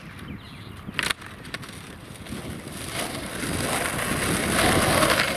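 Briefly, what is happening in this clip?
Skateboard wheels rolling on asphalt and concrete.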